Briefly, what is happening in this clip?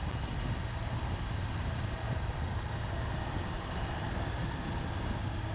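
Honda 400X motorcycle's parallel-twin engine running under way, a steady low rumble.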